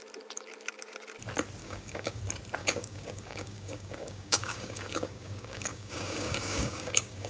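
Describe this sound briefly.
Close-miked chewing and mouth sounds of a person eating steamed momo dumplings with chutney: many short, irregular wet clicks and smacks of biting and chewing.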